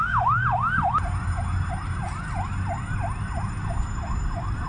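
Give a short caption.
Fire engine siren on a fast yelp.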